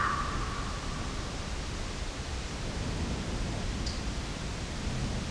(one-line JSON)
{"title": "SBG, Puigneró, antigua fábrica - Noche, silencio", "date": "2011-08-10 01:00:00", "description": "Silencio de madrugada en una de las grandes naves de la antigua fábrica Puigneró. Unas minúsculas gotas de agua y los crujidos del propio edificio reverberan en todo el espacio, ahora vacío y casi en ruinas.", "latitude": "41.98", "longitude": "2.18", "altitude": "882", "timezone": "Europe/Madrid"}